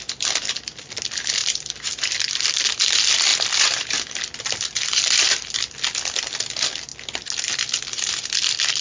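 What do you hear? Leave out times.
Foil trading-card pack wrappers crinkling and tearing in irregular bursts as packs are ripped open by hand.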